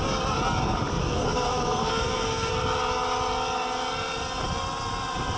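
The brushless motors and propellers of a 250-size FPV racing quadcopter whine as it flies low, several pitches wavering slightly with the throttle.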